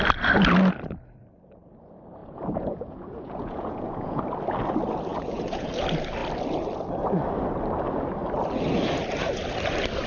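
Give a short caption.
Sea water rushing and splashing right at a surfboard-mounted action camera as it rides through whitewater and paddles over the waves.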